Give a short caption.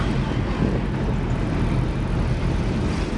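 Steady in-car driving noise: a car's engine hum and tyre and road noise heard inside the cabin while moving in traffic.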